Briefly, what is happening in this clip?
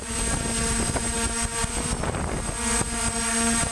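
DJI F550 hexacopter's six electric motors and propellers whining close to the on-board microphone, the pitch sweeping up and down several times as the throttle changes.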